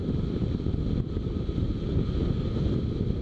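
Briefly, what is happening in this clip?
Wind rumbling over the microphone of a camera on a moving motorcycle, mixed with the bike's engine running steadily and a steady high whine.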